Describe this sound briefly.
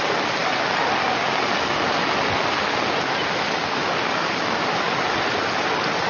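Fast-flowing floodwater rushing over a road, a steady, unbroken rush of water.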